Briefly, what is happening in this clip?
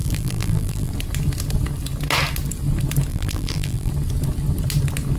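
Wood campfire crackling.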